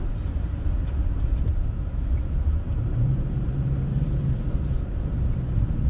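Steady low rumble of the 2020 Nissan Titan Pro-4X's 5.6-litre V8 and tyres on a dirt track, heard from inside the cab. The engine note climbs a little about three seconds in.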